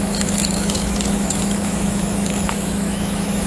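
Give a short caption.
Aerosol spray-paint cans hissing in short and longer bursts as paint goes onto a freight car's side, over a steady low hum at one constant pitch.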